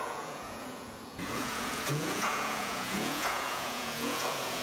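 Infiniti Q50's 3.0-litre twin-turbo V6 being revved in several quick blips, each rising and falling in pitch, through freshly fitted open cone-filter intakes.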